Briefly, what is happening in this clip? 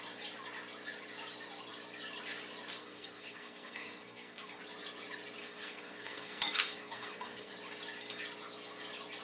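Amber bead bracelets being dropped into a bowl of salt water and pushed about by hand: small splashes and light clicking of beads.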